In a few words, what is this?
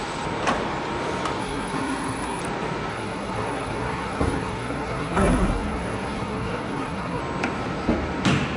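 parking garage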